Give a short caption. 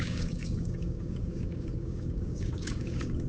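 Water lapping quietly against a kayak hull, under a steady low rumble, with a few faint short ticks and splashes scattered through it.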